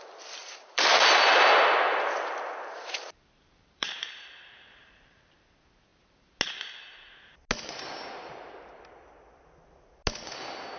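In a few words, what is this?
rifle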